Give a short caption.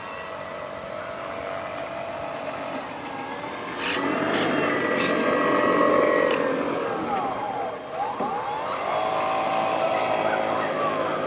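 Radio-controlled model airplane's motor and propeller running on the ground.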